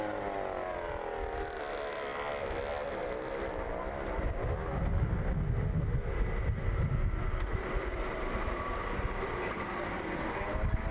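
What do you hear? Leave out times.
A steady motor drone whose pitch slowly rises and falls, over a low rumble.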